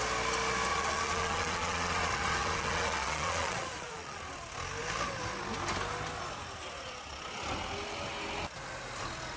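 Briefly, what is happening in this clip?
Kubota tractor's four-cylinder diesel engine working under load while pushing down brush with a front dozer blade. The engine note sags and picks up again several times as the load comes and goes.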